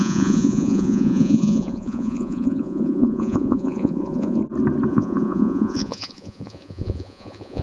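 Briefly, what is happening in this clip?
Water rushing and gurgling around a camera held underwater beside a moving boat, with the boat's engine hum underneath.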